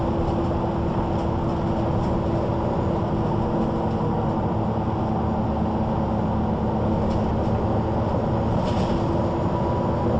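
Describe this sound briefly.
MAN NG 313 articulated bus heard from the passenger cabin while under way: a steady diesel engine and ZF automatic gearbox drone with a whine.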